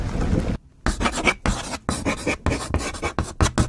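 Chalk scratching on a blackboard: after a brief fading hiss and a moment of silence, a quick irregular run of short scraping strokes begins about a second in.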